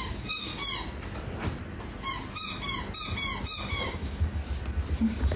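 A squeaky toy ball squeaking as an otter plays with it: short squeaks that drop slightly in pitch, first a few at a time, then a quicker run of about seven near the middle, heard as 'pipu pipu'.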